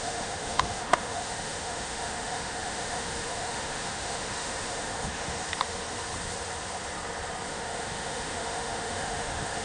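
Steady hiss of escaping steam from a Bulleid Rebuilt Battle of Britain class steam locomotive moving slowly, with no exhaust beats, broken by a few sharp clicks.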